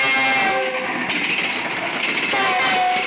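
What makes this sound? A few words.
train horn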